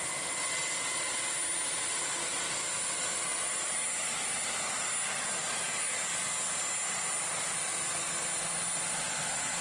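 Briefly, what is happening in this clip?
Turbine engine of a radio-controlled scale Mil Mi-24D Hind helicopter running, a steady high whine over a loud rushing noise, with the rotors turning as the model hovers and manoeuvres low.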